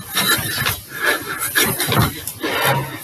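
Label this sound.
footsteps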